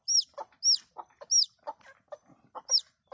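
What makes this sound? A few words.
chick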